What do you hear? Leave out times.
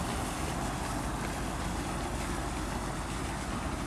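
Yakatabune houseboat's engine running at low speed while the boat comes in to the pier, its low note shifting up and down several times as it manoeuvres.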